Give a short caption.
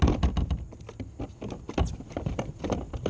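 Irregular knocks, taps and thumps close to the microphone in a plastic fishing kayak as a small hooked pickerel wriggles on the line and is shaken off.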